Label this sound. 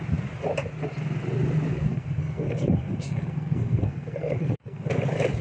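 voices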